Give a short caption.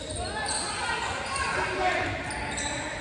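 Basketball game in an echoing gymnasium: a ball bouncing on the hardwood court amid voices of players and spectators.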